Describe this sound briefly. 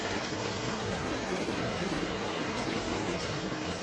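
Surf breaking and washing up a sandy beach.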